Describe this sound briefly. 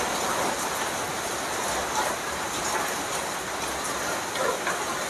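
Steady faint background hiss with a few soft ticks, in a pause with no speech.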